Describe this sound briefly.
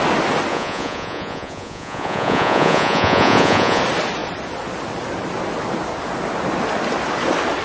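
Small waves breaking and washing up a sandy shore.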